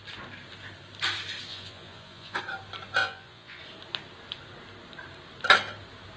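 A steel spoon clinking and scraping against a metal kadai a few times, the loudest clink near the end, over a faint sizzle of whole spices frying in hot mustard oil.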